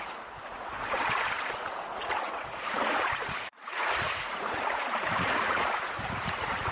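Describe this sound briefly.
Small waves washing in and out on a pebble beach.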